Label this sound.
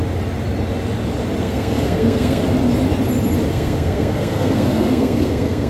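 train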